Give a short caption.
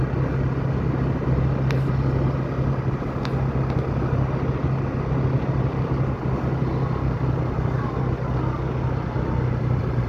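A motor vehicle running steadily: a constant low engine drone over an even rushing noise.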